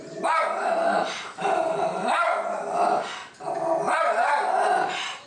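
A Lhasa Apso barking repeatedly in excitement at puppies on the television, a series of loud barks about a second apart.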